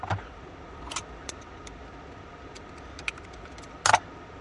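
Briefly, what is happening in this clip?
Scattered light metallic clicks and clinks, some in quick little clusters, as the small steel parts of an antique boot pistol's lock and grip are handled and taken apart.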